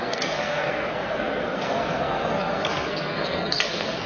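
Hand pelota rally: the hard leather ball smacking off the frontón wall and players' bare hands, several short sharp impacts ringing in the hall over a steady murmur of the crowd.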